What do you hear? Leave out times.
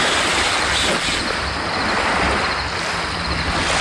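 Small waves washing at the shoreline.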